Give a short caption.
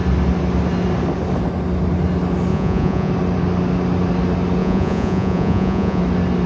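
EMD GP38 diesel-electric switcher locomotive's 16-cylinder two-stroke engine running with a steady drone as it works a string of tank cars.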